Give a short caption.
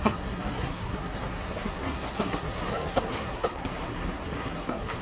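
Train ride heard from an open coach window: passenger coaches running along the track with a steady rumble, and the wheels clicking over rail joints again and again.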